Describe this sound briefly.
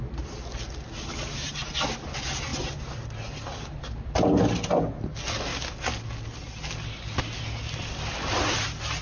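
A cardboard box being unpacked by hand: packing tape slit with a folding knife, flaps pulled open, and packaging scraped, rustled and lifted out, with scattered clicks and knocks.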